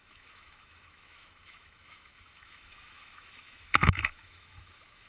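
River water rushing and splashing around a kayak running a shallow rapid, with a short loud burst of noise about three and a half seconds in.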